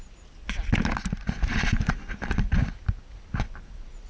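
Handling noise on a hand-held camera: a quick run of knocks and rubbing that starts just under a second in and lasts about three seconds.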